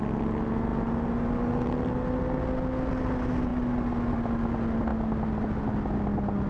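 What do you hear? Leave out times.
Motorcycle engine, an inline-four Suzuki Hayabusa, heard from the rider's seat with wind rushing over the microphone.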